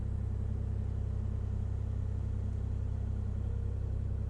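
Kubota KX040-4 compact excavator's diesel engine running steadily, an even low hum that does not change.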